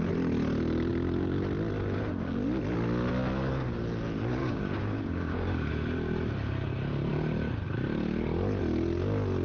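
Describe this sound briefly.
Cannondale ATV's single-cylinder four-stroke engine being ridden hard, revving up and down over and over as the throttle is opened and closed, its pitch rising and falling.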